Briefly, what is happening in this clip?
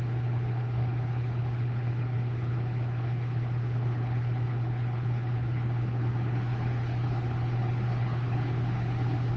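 A steady low hum over a constant hiss, with no change or separate events.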